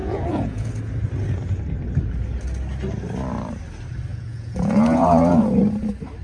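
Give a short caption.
Lions roaring.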